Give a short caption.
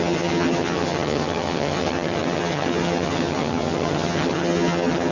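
Sea surf breaking on a sandy beach: a steady rush of noise that swells and eases a few times as the waves come in.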